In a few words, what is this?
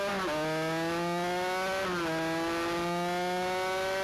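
motorcycle engine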